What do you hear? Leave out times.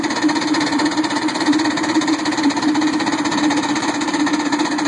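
Live-steam ride-on miniature locomotive under way, heard from just behind its cab: a steady mechanical running noise from the engine and the wheels on the rails.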